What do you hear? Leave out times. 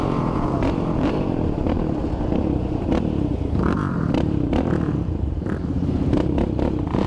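Yamaha Raptor 700R quad's single-cylinder engine, fitted with an aftermarket Monster exhaust, running as the quad is ridden, with frequent short knocks.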